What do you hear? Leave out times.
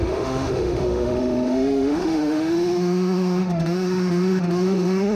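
Dirt bike engine heard from on board while the bike is ridden hard over a trail, its pitch rising and falling constantly with throttle and gear changes.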